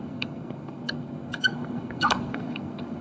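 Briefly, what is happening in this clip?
Marker squeaking on a whiteboard while writing: many short, irregular chirps, one per stroke, over a faint steady low hum.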